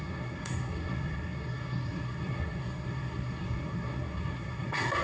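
A steady low hum with a hiss of background noise, and a single click a little under a second in. Near the end a woman's voice breaks in briefly.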